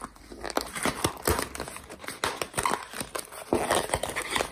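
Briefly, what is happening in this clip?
A cardboard box of IKEA ÖVERMÄTT silicone food covers being handled and opened by hand.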